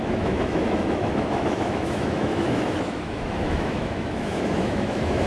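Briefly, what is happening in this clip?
Norfolk Southern freight train rolling past close by.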